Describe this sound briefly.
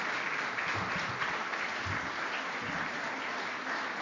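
Audience applauding.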